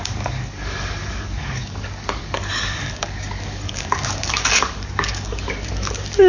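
Small plastic parts of a Kinder Surprise toy train clicking and tapping as they are handled and fitted together, with a few sharper clicks about four and a half seconds in. A child's high voice starts right at the end.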